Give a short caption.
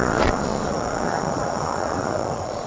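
Steady high drone of insects over a soft outdoor ambience.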